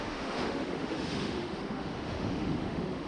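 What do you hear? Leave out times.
River rapids rushing and splashing around an inflatable raft, a steady churning hiss of white water, with wind buffeting the microphone.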